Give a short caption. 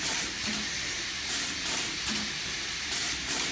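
Automatic twin-parallel wire stripping, crimping and tin-soldering machine running its cycle: short, sharp bursts of compressed air from its pneumatic actuators repeat in a quick, uneven rhythm over a steady hiss.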